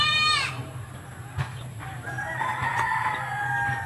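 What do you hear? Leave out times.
A rooster crowing.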